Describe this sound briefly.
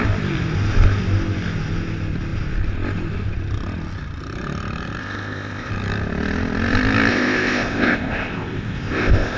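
Motocross dirt bike engine revving up and falling back again and again as it runs the track, heard from a camera on the rider's helmet.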